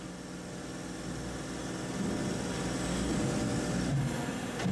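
Hydraulic plate shear idling, its pump motor giving a steady low hum while a steel plate is lined up; a louder burst of machine noise starts right at the end.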